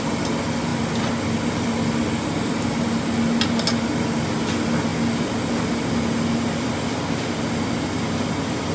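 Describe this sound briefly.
A steady mechanical hum with a low droning tone.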